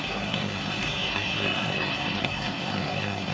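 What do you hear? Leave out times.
Philips BF401A valve radio's loudspeaker giving a steady low mains hum under shortwave static and hiss while being tuned, with no station received.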